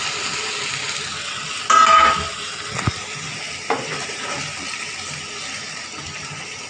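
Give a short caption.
Jackfruit and potato curry sizzling in a frying pan.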